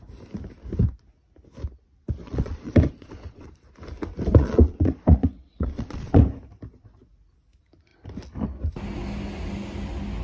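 Tissue paper rustling and a cardboard gift box being handled, with several sharp knocks and taps. About nine seconds in it gives way to a steady background hiss with a low hum.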